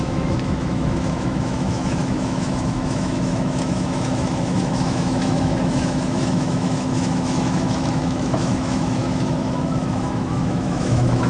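Wood pellet grill running, its fan giving a steady mechanical hum with a constant low tone; it grows a little louder near the end.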